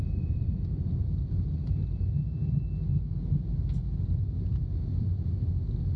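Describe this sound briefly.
Cabin noise of an Avro RJ85 on the ground after landing: a steady low rumble from its four Lycoming LF507 turbofans.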